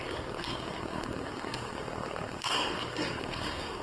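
Tortilla chips being broken and bitten: a few short, sharp crunches, the loudest about two and a half seconds in.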